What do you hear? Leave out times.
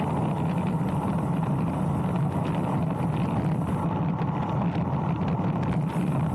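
Steady rush of wind over the microphone mixed with the hum of road-bike tyres on asphalt during a fast downhill run, constant throughout with no breaks.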